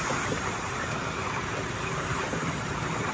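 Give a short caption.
10¼-inch gauge Bullock Pacific steam locomotive running steadily with its passenger train, heard from the carriage behind it: continuous running noise of the engine and wheels on the rails, with scattered short clicks and rattles.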